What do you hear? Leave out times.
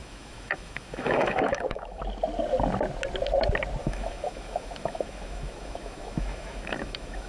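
Underwater sound through a submerged camera's microphone: clusters of bubbling and knocking over a steady low rumble of water under a waterfall.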